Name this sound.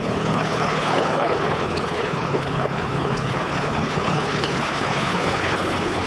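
road traffic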